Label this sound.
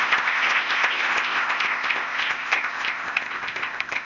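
applause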